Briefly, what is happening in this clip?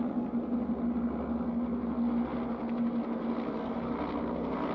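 Domestic cat purring, a loud, steady, close rumble.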